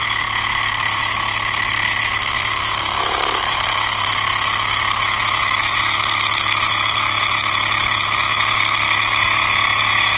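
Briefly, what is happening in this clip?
Small homemade glass free-displacer (Ringbom) Stirling engine running fast, at around 2100 RPM, its top speed, with a steady mechanical whir.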